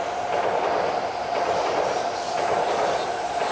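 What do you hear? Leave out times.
N700 Series Tokaido Shinkansen running past.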